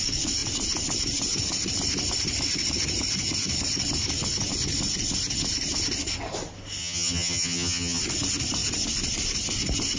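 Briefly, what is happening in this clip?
Steel back of a chisel being lapped flat on a wet 8,000 grit waterstone, scrubbing back and forth in a steady gritty rub.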